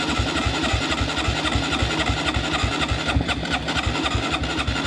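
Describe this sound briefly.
Electric starter cranking the Honda Monkey 125's single-cylinder engine in a steady, even rhythm without it catching, with a brief louder surge just before the cranking stops. The engine is reluctant to fire after three months in storage.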